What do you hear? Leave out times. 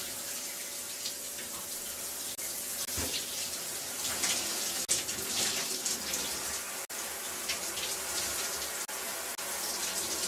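Water running steadily, a continuous hiss of flowing water, with an occasional light knock.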